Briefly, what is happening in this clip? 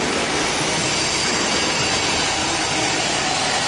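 Workshop machinery running: a steady mechanical hum.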